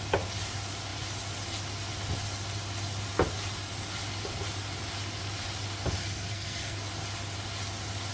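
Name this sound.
frying pan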